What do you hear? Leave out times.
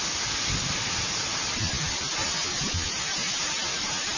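Waterfall running.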